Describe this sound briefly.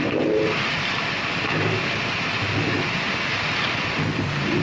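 Experimental harsh noise recording.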